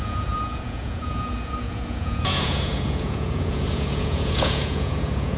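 A truck's reversing alarm beeping at a steady pace, about once a second, over the low running of a truck engine. The beeping stops about one and a half seconds in, and a louder rushing noise with a steady low hum takes over.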